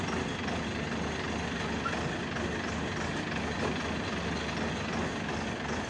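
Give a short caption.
Rice combine harvester's engine running steadily at a constant speed, an even mechanical drone with a low hum.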